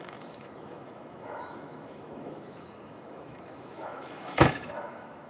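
An exterior house door bangs shut once, a single sharp knock about three-quarters of the way through.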